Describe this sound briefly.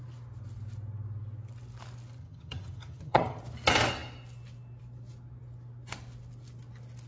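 A kitchen knife cutting through a crisp grilled mutabbaq on parchment paper over a wooden board.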